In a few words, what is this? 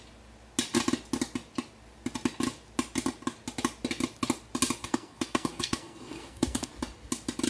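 popcorn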